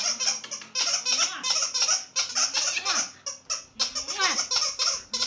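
A woman laughing and giggling in many short bursts.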